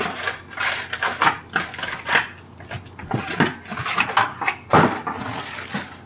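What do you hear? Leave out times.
A cardboard Topps Chrome baseball card box torn open by hand and its foil card packs pulled out: a busy run of tearing, crinkling and rustling with short knocks.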